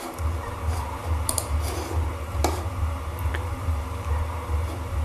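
A few scattered clicks of a computer mouse, over a low hum that pulses a couple of times a second.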